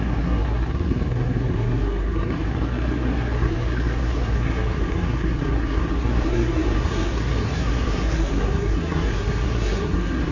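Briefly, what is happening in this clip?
Yamaha Kodiak ATV engine running steadily while riding.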